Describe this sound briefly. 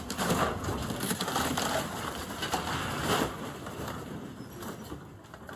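Caterpillar excavator's engine running while its bucket and thumb tear down a building.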